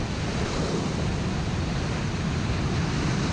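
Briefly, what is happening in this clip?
Heavy storm surf: big waves breaking and washing up a sandy beach in a continuous rushing roar, mixed with strong wind buffeting the microphone.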